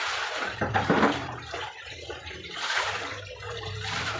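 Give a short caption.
Water scooped from a plastic bucket and poured out, splashing onto a tiled floor several times in a row.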